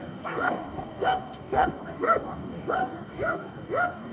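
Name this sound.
dog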